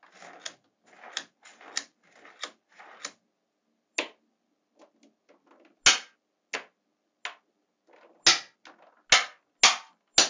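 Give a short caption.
Small magnetic balls clicking and snapping together as strips of them are laid against a growing sheet. Irregular sharp clicks throughout.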